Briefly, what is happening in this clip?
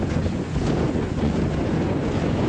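Wind buffeting the microphone over the steady rush of Niagara's American Falls pouring onto the rocks.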